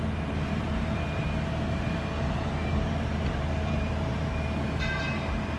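Boat travel lift's engine running steadily as the gantry moves into position, with a high beep pulsing on and off about once a second. A brief metallic ring about four and a half seconds in.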